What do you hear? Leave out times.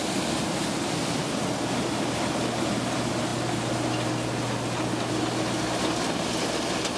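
Case IH Axial-Flow 5088 combine harvester running steadily while harvesting maize, a constant engine and machinery hum mixed with the dense noise of corn stalks being drawn into the corn header.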